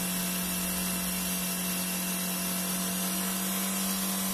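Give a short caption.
Chevrolet Spark's S-TEC petrol engine running steadily at idle with a constant hum, while dirty, rust-laden coolant water streams and splashes out of the open hose outlet at the thermostat housing as the cooling system is flushed.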